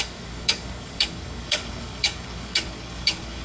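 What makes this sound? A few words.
ticking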